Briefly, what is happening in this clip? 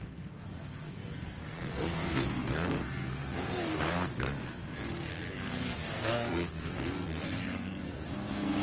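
Several dirt bike engines revving hard at once, their pitches repeatedly rising and falling with throttle and gear changes as they race around a motocross track.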